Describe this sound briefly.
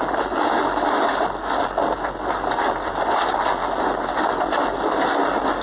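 Subaru Impreza's flat-four engine driven hard on a loose dirt course, heard from inside the cabin. A constant crackle and rattle of gravel and stones striking the car's underside runs over the engine sound.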